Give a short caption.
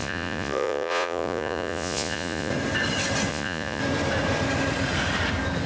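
Amtrak Capitol Corridor passenger train departing and rolling past close by, with a steady rumble and clatter of wheels over the track.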